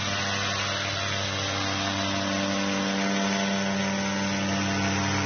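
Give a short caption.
Tandem paramotor engine and propeller.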